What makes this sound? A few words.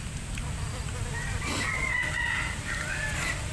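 rooster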